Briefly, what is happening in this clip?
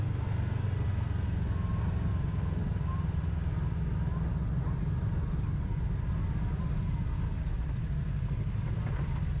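Side-by-side UTV engine running steadily, loud and even in level throughout.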